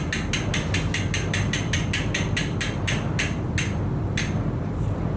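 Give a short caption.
Vision Metron 55 rear hub freewheeling as the wheel coasts down, after a 500 km run-in: the freehub pawls ratchet in a fast buzz.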